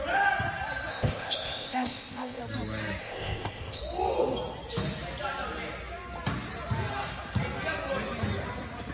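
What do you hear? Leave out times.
A basketball bouncing on a hardwood gym floor as it is dribbled during play, with players' voices, all echoing in a large gym.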